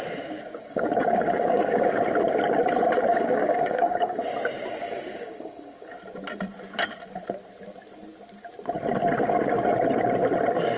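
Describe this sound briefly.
A diver breathing through a scuba regulator: a short hiss on each inhale.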